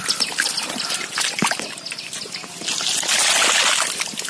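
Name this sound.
water splash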